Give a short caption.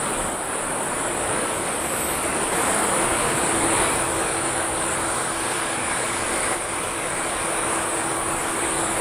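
Boeing 787-10 airliner's jet engines running at taxi power.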